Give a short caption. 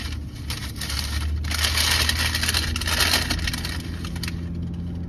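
Car running at low speed, heard from inside the cabin as a steady low hum.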